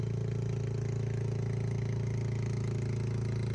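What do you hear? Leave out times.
Small boat engine of a motorized outrigger boat running steadily at an even pitch.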